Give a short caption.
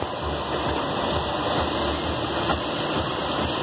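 Boat engine running steadily under a rush of wind and water noise, with two short knocks.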